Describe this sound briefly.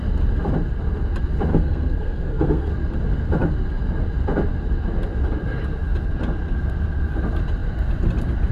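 Shinano Railway SR1 series electric train running at speed, a steady rumble of wheels on rails with irregular clicks and knocks from the track and a steady high tone.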